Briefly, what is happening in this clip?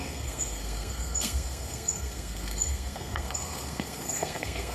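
Outdoor tree-canopy ambience.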